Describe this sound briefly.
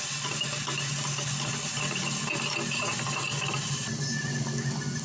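Sliced onions sizzling in oil in an aluminium pressure cooker, with a steel spatula scraping and clinking against the pot as they are stirred.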